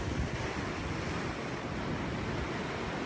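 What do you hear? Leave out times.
Ocean surf washing and breaking, with wind buffeting the microphone.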